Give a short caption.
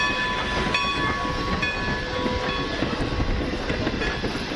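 Steam whistle of Baldwin 2-10-0 No. 90 blowing for a grade crossing.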